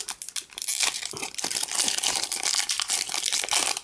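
Foil wrapper of a Pokémon booster pack crinkling and tearing as it is ripped open by hand, a dense run of small crackles and rustles.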